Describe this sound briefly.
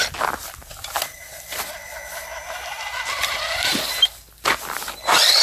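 Electric RC off-road buggy driving through deep snow.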